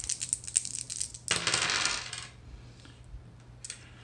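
Three six-sided dice rattled in the hand, a fast run of small clicks, then thrown and tumbling across the table for about a second, halfway in.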